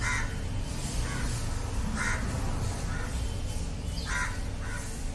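A crow cawing repeatedly, about six calls roughly a second apart, louder and fainter ones alternating, over a low steady background rumble.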